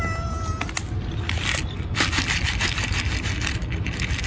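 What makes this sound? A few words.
cat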